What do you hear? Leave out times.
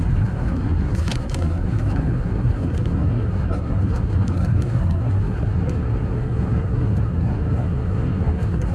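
Steady loud drone of an airliner cabin: jet engines and rushing air.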